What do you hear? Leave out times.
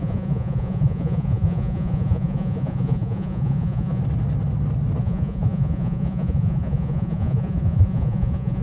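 Steady low rumble of engine and road noise inside a moving vehicle's cabin, with a faint steady hum.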